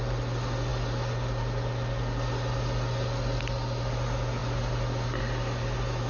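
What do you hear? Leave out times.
Steady low machine hum under an even hiss, like a running fan or blower.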